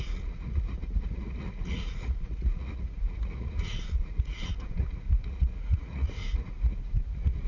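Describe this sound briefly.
Low, uneven rumble and thumping on a climber's body-worn camera microphone, from wind and movement.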